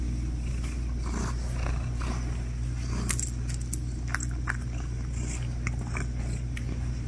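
Domestic cat purring steadily while being petted, with a few light clicks near the middle.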